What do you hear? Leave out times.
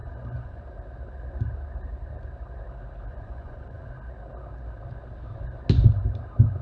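Steady low background hum.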